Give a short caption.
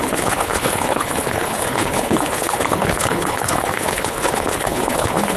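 Steady rain falling on forest foliage: a faint, dense patter of many small drops.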